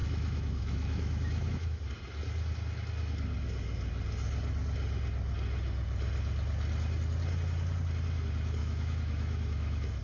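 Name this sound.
buggy engine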